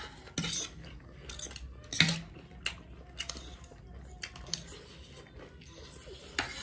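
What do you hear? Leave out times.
Forks and spoons clinking and scraping on plates as noodles are twirled and scooped up: a run of irregular sharp clinks.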